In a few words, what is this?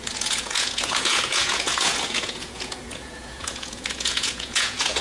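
card pack wrapper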